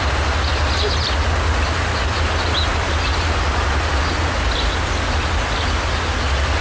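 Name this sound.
dog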